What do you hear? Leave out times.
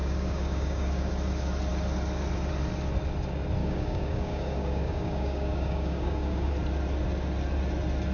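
Caterpillar 289D compact track loader's diesel engine running steadily at working speed. Its auxiliary hydraulics drive a Power Box Rake, whose rotor is churning and throwing dirt and gravel as the loader tracks along.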